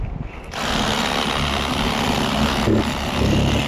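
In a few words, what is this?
electric fillet knife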